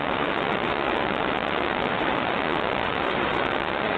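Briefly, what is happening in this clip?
Steady, loud rush of water, an even hiss without any breaks.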